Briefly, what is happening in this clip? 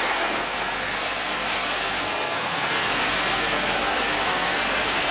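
Automatic rollover car wash running: water spraying and large rotating brushes over a car, a steady rushing hiss.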